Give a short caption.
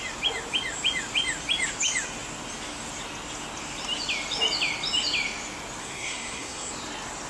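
Several songbirds singing in turn over a faint steady background hiss. There are groups of repeated chirped phrases, a quick run of falling notes, and some higher whistled notes later on.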